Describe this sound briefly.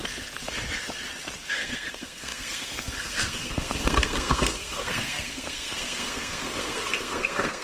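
Mountain bike rolling fast down a dirt singletrack: tyres running over loose soil and leaf litter, with frequent knocks and rattles from the bike over bumps and roots, and wind rushing over the camera microphone, louder in surges.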